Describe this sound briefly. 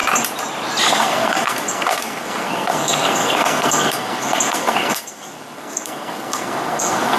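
Outdoor ambience with a small bird chirping at short, fairly even intervals and scattered clicks and rustles as a rifle is handled.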